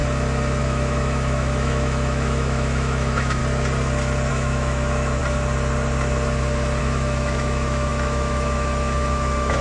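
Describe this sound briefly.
Hydraulic pump steadily humming as it powers a push-pier ram, driving a steel pier section down into the soil beneath a house foundation.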